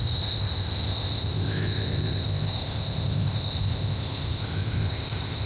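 Crickets chirping in a steady, continuous high trill over a low, even rumble.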